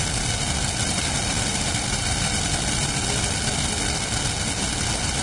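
Steady rushing noise with a flickering low rumble: wind and flowing water at the edge of the swollen, flooding river.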